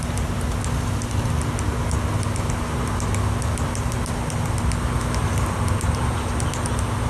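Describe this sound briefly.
Downy woodpecker pecking at tree bark: irregular light taps in quick clusters. Under them runs a low steady rumble.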